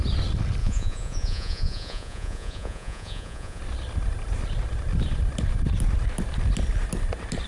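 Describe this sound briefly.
Outdoor ambience: birds chirping now and then, with scattered low thumps and rumbles of footsteps on grass and handling of the camera.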